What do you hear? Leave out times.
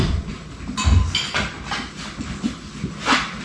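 Labrador retriever puppies playing: a scattered series of short, sharp yips or squeaks and knocks, about a dozen in all.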